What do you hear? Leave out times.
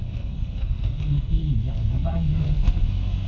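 Kymco Like 125 scooter being ridden, heard from the rider's seat: a steady low rumble of the small engine and road and wind noise, rising and falling in pitch at times as the throttle changes, with other traffic around it.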